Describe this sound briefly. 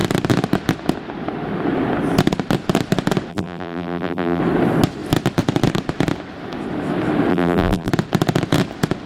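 Aerial fireworks display: a rapid string of sharp shell bursts over a continuous noisy crackle.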